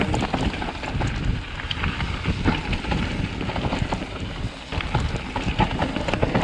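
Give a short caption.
Trek Slash 8 mountain bike riding down a wet trail: a steady rush of tyre and wind noise with constant rattling clicks and knocks from the bike over bumps.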